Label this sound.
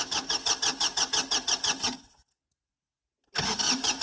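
tractor engine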